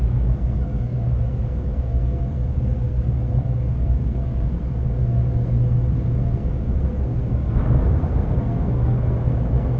Soundscapes > Indoors
Ambiance - Bunker (Roomtone) - Loop.